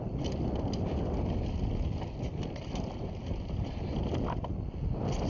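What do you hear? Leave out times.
Downhill mountain bike rolling fast over a dry dirt and rock trail: a steady rumble of tyre noise and wind on the microphone, with the bike rattling and knocking over bumps.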